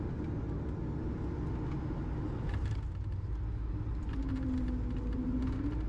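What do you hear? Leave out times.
Airbus A220's Pratt & Whitney PW1500G geared turbofans and rolling noise heard from inside the cabin on landing: a steady loud rumble.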